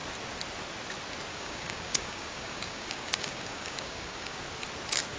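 Lock pick and tension wrench working in a Brinks padlock: small, sharp metallic clicks and ticks at an irregular pace, with the loudest about one and a half seconds in and a short cluster about four and a half seconds in, over a steady hiss.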